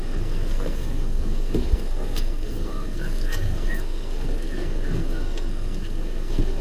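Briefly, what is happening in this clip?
Steady low rumble of wind and water on a small fishing boat at sea.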